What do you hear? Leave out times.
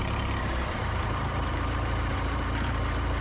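Case 830 tractor engine running steadily, heard close up, as the tractor drives with its front loader.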